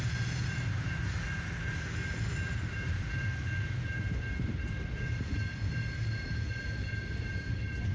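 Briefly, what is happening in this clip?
Container freight wagons rolling past at a steady speed: a low rumble of wheels on rail with faint scattered clicks, over a steady high ringing tone that keeps the same pitch.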